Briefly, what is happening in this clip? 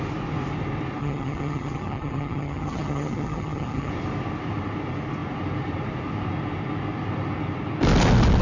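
Film soundtrack of a burning oil-well gusher.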